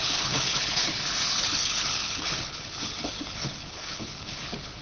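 Spiced onion, ginger and garlic paste sizzling in clarified butter in a pan, with water just added, while it is stirred with a wooden spoon. The sizzle is strongest at first and dies down over the last couple of seconds.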